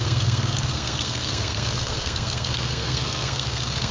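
Heavy rain pouring down on a paved street, a dense steady hiss of drops on wet asphalt, over a steady low hum.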